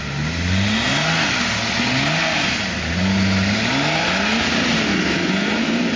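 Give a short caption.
Nissan Patrol 4x4 engine being revved up and down again and again as the vehicle crawls through a deep mud rut, its pitch rising and falling several times.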